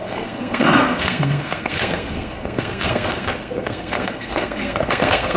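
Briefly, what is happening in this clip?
Paper instruction leaflet being unfolded and handled.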